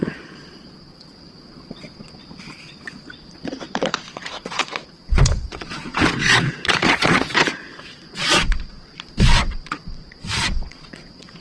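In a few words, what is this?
plastic packaging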